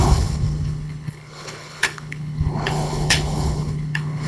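Metal pick prying at a small steel E-clip on a plastic knob: light scraping and a few sharp clicks, the clearest about two seconds in and a little after three seconds.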